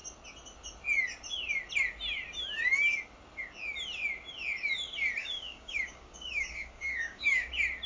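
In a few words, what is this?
songbird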